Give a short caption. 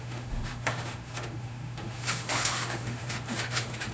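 Rustling and scraping of hot-melt carpet seam tape and carpet being handled, as the tape is slid under the seam edge. The noise comes in irregular bursts with a few sharp clicks.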